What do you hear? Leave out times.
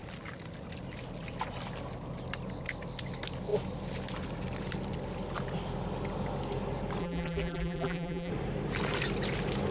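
Splashing and sloshing in shallow muddy water as fish thrash and are grabbed by hand.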